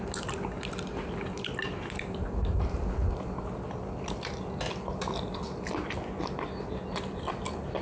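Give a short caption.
Close-miked chewing and mouth sounds of a person eating chicken and rice by hand: an irregular run of short wet clicks and crunches, a few of them louder, with a couple of low bumps.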